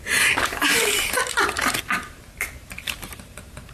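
A woman giggling and breathing out in short bursts, with clicks and rustles of handling close to the microphone.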